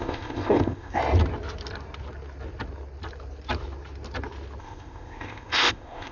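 Cordless drill-driver running in two short bursts near the end, the second longer with a high whine, snugging down the nut that holds a fuse box on its mount. Before that, faint clicks and rustle of hands handling the tool against the fuse box.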